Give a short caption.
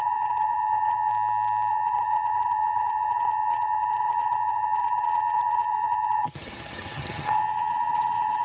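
Emergency Alert System test signal on FM radio.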